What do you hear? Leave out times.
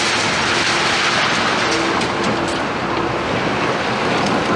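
Demolition excavators (a Liebherr R 936 and a CAT 330F) working a pile of broken concrete and rebar: diesel engines running steadily under load.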